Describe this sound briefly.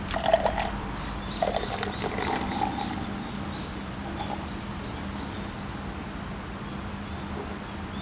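Beer poured from a large glass bottle of Sapporo into a glass.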